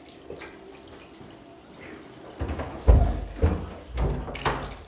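Water running from a tap into a washbasin, with a few louder splashes in the second half as water is scooped and splashed onto a face.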